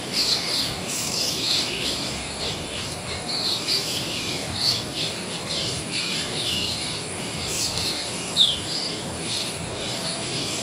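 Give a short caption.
Small birds chirping: many short, high calls and quick slurred whistles, over a steady background hiss.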